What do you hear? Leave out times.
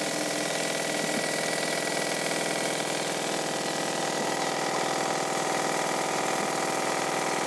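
A motor running steadily, a constant hum with a thin high whine through it.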